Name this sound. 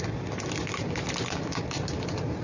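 candy wrapper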